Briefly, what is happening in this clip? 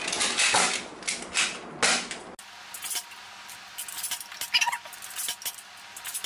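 BoomCo toy blaster being cocked and fired repeatedly, a run of sharp plastic clacks and snaps, with Smart Stick suction darts smacking onto a wall target.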